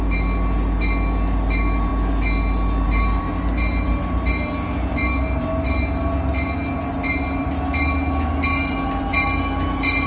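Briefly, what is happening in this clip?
Hartford Line push-pull diesel train running as it pulls slowly into the station.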